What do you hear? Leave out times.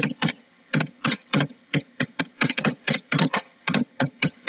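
Typing on a computer keyboard.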